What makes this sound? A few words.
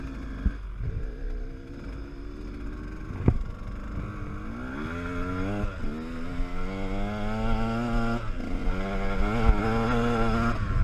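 motorcycle engine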